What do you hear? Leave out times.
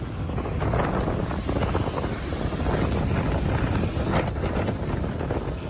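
Wind buffeting the microphone: a loud, uneven low rumble that swells and dips.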